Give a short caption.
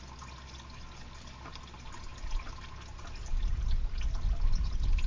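Used motor oil trickling and dripping out of the oil filter housing as the old filter is unscrewed by hand, with light clicks from the filter.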